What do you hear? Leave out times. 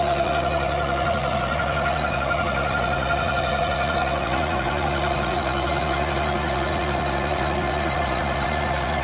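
Kubota DC68G Harvesking combine harvester's diesel engine running steadily while it unloads threshed rice through its grain spout.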